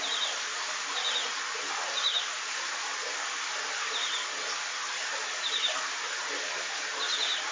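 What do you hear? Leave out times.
Shower water running with a steady hiss.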